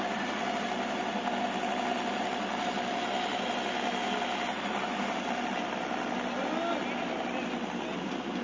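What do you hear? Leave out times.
Caterpillar hydraulic excavator's diesel engine running steadily under load as it swings a bucket of soil, with a steady whine over the engine noise.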